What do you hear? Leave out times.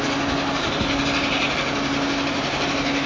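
LNER A4 Pacific steam locomotive 60019 Bittern, a three-cylinder engine, working hard as it approaches with its train: a steady rush of exhaust and hiss of steam.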